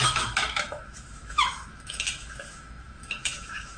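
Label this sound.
spatula stirring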